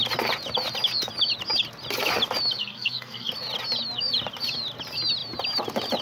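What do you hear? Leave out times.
A boxful of baby chicks peeping continuously, many short high calls overlapping, each sliding down in pitch, with bursts of rustling and scuffling among them.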